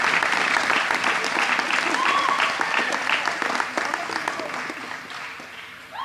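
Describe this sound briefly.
A crowd applauding.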